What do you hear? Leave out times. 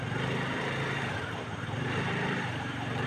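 Road traffic: a steady low engine hum.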